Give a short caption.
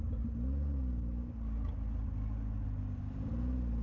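BMW M3 with a single-turbo conversion on E85 fuel, its engine running steadily at low revs.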